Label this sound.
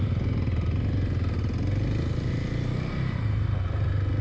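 motorcycle engine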